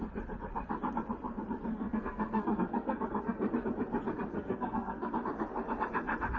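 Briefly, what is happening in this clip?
Steam locomotive hauling its train, the exhaust chuffing in a fast, steady rhythm.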